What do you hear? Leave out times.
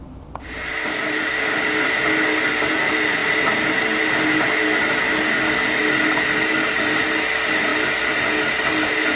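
Velleman Vertex K4800 3D printer running: a steady whirring from its fans and motors with a constant high tone.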